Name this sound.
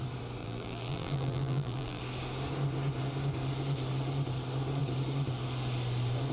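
tractor engine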